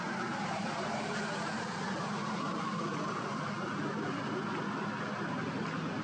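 Steady ambient noise, an even hiss-like wash with no distinct events.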